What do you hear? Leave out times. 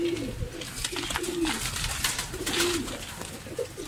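Gulgasht pigeons cooing.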